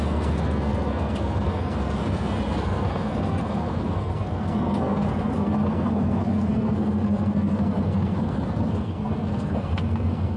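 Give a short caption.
A 2005 Pontiac GTO's 6.0-litre LS2 V8, with an aftermarket cam and running on E85, launching at full throttle for a quarter-mile drag pass, heard from inside the cabin.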